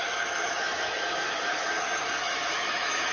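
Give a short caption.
Handheld craft heat tool blowing hot air steadily, drying a freshly coloured sheet of paper.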